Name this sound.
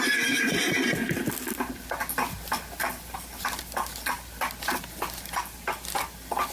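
horse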